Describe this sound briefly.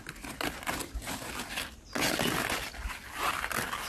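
Leafy greens rustling and crackling as they are picked and bundled up, with bursts of leaf noise and stems snapping.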